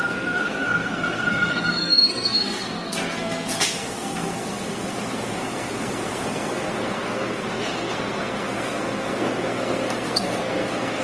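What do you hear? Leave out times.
Bombardier T1 subway car heard from inside as it runs along the track: a steady rumble of wheels and running gear.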